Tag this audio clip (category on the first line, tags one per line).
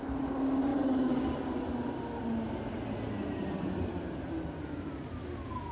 Sound effects > Vehicles
field-recording
Tampere